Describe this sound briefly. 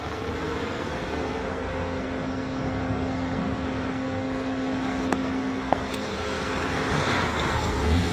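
Street traffic noise with a steady engine hum.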